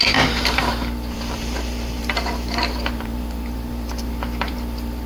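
Small sharp clicks and taps of a screwdriver and plastic connector being handled while wires go into the screw terminals of a solenoid coil connector: a quick cluster of clicks just after the start, then a few lighter ticks around the middle and near the end.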